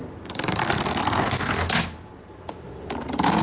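Wooden Jenga blocks toppling one after another in a domino chain, a rapid clatter of wood knocking on wood. It comes in two runs, one about a second long starting just under half a second in, the other starting near the end.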